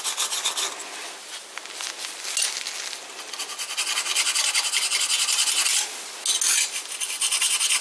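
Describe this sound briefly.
Irregular scraping strokes of the lathe's tool bit being touched up by hand, because it was not cutting cleanly.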